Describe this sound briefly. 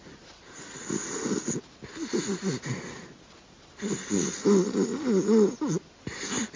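Sleeping dachshund snoring.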